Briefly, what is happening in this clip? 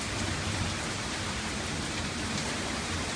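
Steady rain hissing throughout a thunderstorm, with several low rolls of thunder.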